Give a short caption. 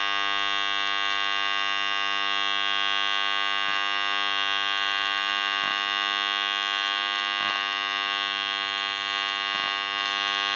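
AC TIG welding arc on aluminum from an inverter welder.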